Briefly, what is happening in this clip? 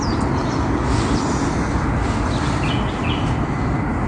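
Outdoor street ambience: a steady low rumble of distant traffic.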